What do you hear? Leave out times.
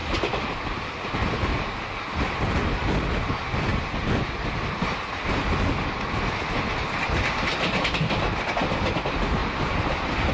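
Mumbai CSMT–Amritsar express train running at speed, heard from aboard the coach: a loud, steady rumble of wheels on rail with a clickety-clack of rail joints.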